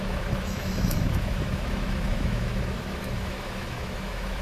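Steady low hum and rumble with an even hiss, with a brief high-pitched chirp about a second in.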